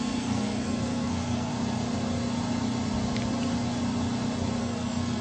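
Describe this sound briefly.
Shoe-repair machinery running steadily. First comes an outsole stitching machine.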